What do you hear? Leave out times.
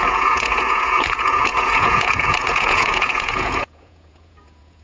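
Mountain bike rolling fast down a loose, rocky trail, heard through a handlebar-mounted camera: a steady rushing noise with frequent sharp clatters and knocks as the tyres and frame hit rocks.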